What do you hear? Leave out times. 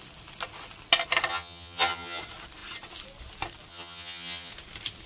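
Sandwiches toasting in a nonstick grill pan.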